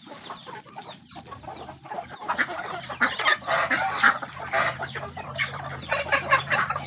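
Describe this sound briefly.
A farmyard flock of chickens and domestic geese feeding: hens clucking continuously.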